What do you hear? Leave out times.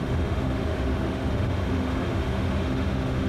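Montgomery KONE in-ground hydraulic elevator car descending, heard from inside the cab: a steady rumble with a low hum under it.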